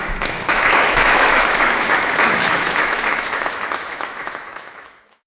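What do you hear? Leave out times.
Audience applauding.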